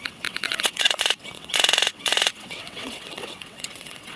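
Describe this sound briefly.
Airsoft rifles firing rapid bursts of shots.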